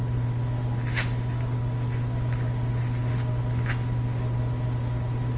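A steady low hum, with a couple of faint soft brushing taps as a terry-cloth hand towel is rolled against a tabletop by hand.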